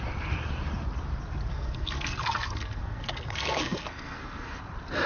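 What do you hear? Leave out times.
A knife being rinsed by hand in shallow river water.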